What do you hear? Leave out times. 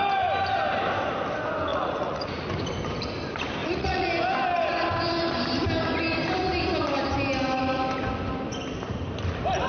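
Men's doubles badminton rally on a wooden court: repeated sharp racket strikes on the shuttlecock and footfalls, with sneakers squeaking on the floor and players' voices, echoing in a large gym hall.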